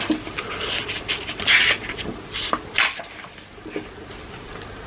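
Handling noise of a paper tear-off calendar: irregular rustles of paper and hands, with one sharp click about three seconds in.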